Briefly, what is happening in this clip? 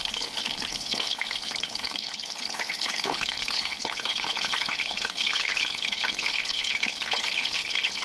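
Trout frying in oil in a cast-iron skillet: a steady crackling sizzle.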